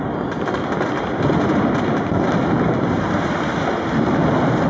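New Year's Eve firecrackers and fireworks going off in the street all at once: a dense, continuous crackle of countless small bangs with no pauses, a few sharper cracks standing out.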